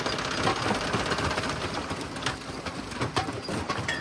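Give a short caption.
Rock crusher running, with stones clattering and knocking through it in a dense, irregular din.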